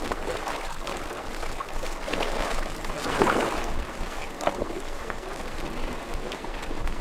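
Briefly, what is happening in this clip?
River water rushing past, with sloshing and splashing as someone wades through it; a few louder splashes stand out.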